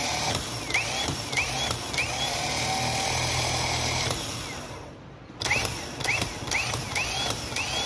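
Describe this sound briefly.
Bosch starter motor bench-tested off a battery cable, energised over and over in quick bursts: each burst starts with a click and a short rising whine as the motor spins up and its pinion is thrown out.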